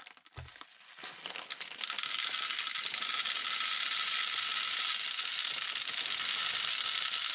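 0.25 g plastic airsoft BBs poured into the hopper of an Odin-style sidewinder speed loader. A few scattered clicks come first, then from about two seconds in a steady, dense rattle of BBs pouring in that runs until near the end.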